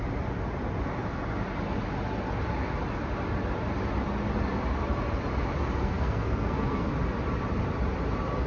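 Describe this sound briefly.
Steady road traffic noise: an even, low-pitched background of passing vehicles with no distinct events.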